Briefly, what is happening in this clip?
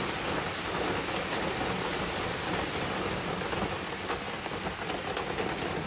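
Heavy rain falling on the roof of a Jeep: a steady, even rush of rain with many small taps of drops.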